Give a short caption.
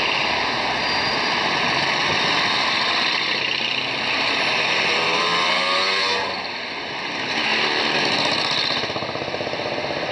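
A procession of motorcycles riding slowly past one after another, engines running and revving, the sound swelling and fading as each bike passes.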